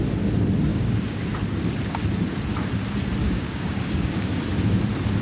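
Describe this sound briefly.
Rain falling, a dense low rumble with scattered drops ticking on a surface.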